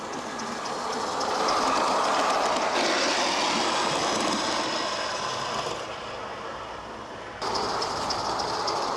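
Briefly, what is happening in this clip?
Live-steam 0-6-0 scale locomotive running on its track.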